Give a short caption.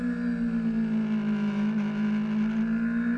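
Sport motorcycle engine at racing speed on track, its pitch rising and falling as it accelerates and slows through corners.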